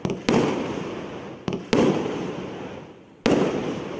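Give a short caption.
A 1.25-inch, 348-shot fireworks cake firing.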